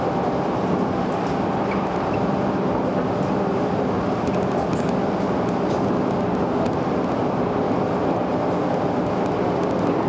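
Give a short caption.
JR 211 series electric train running at a steady speed, heard from inside the passenger car: an even rumble of wheels on rail with a steady hum underneath.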